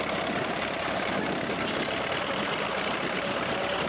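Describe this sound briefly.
Engine of a 1935 Roadless Case C crawler tractor running steadily under load as it pulls a plough through stubble.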